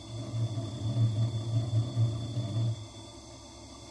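Faceting machine at work: a low, uneven rumbling grind for about three seconds as the stone is pressed against the spinning lap, then it stops.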